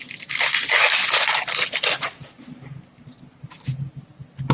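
Foil wrapper of an Upper Deck Series 2 hockey card pack being torn open, a crackling tear lasting about two seconds. A few faint ticks and a sharp click follow near the end.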